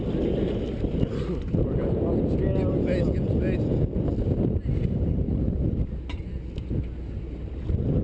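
Wind buffeting the microphone as a steady low rumble, with faint voices in the background.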